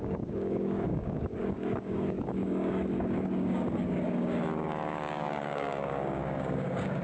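North American Harvard IIB trainer's Pratt & Whitney R-1340 Wasp radial engine and propeller passing low and close, loud, the engine note falling in pitch as it goes by about four to six seconds in.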